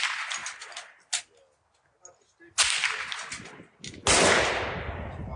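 Gunshots with a decaying echo: four in a few seconds. Between them come light metallic clicks of a bolt-action rifle's bolt being worked.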